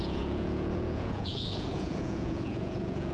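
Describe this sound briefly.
Onboard sound of a rental kart's small petrol engine running at steady throttle as it laps. Short high squeals come several times, from tyres sliding in the corners.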